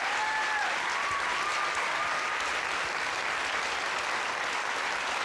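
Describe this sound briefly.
Large lecture-hall audience giving a sustained standing ovation.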